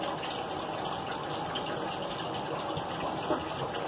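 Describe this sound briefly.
Steady, unbroken rushing of running water, even in level throughout.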